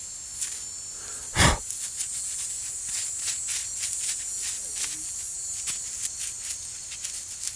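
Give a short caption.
Handling noise from gloved hands and the camera.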